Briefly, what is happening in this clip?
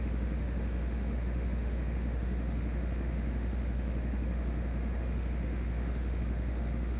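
An engine running steadily with a deep, even drone, most likely the motor driving the pump that draws water out of the shrimp pond through its large pipe.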